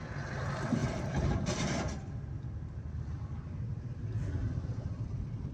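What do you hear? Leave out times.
A car's engine and road noise heard from inside the cabin as a steady low rumble.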